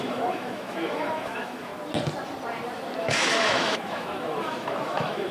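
Football pitch ambience with players' voices in the distance, a single sharp ball kick about one and a half seconds in, and a brief rush of noise about a second later.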